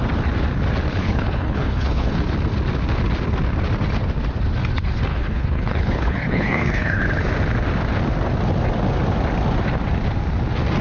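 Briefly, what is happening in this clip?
Rental go-kart running at racing speed, heard from the onboard camera: a steady drone mixed with heavy wind buffeting on the microphone.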